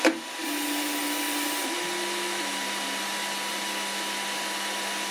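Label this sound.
3D printer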